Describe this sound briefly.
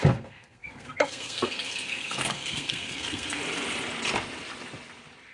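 Two sharp knocks.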